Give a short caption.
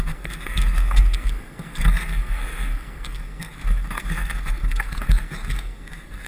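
Cube hardtail mountain bike riding fast down a dirt and loose-stone trail: tyre noise on the gravel, with frequent knocks and rattles as the bike takes bumps. A heavy low rumble of wind buffets the helmet-mounted camera throughout.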